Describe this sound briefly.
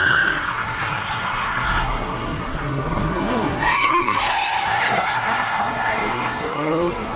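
Drift cars sliding sideways through corners, one after another: engines revving hard, the pitch repeatedly climbing and dropping back as the throttle is worked, over the hiss and squeal of spinning, smoking rear tyres.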